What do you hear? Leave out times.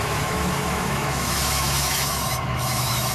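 A Huina RC excavator's electric motors and gear drives whirring as the boom, arm and bucket move, with the bucket scraping and grinding through wet mud.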